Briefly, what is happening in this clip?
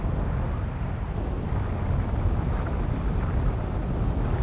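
Wind noise from the airflow of paraglider flight buffeting the camera's microphone: a steady, dense rush, heaviest in the low end, with no engine in it.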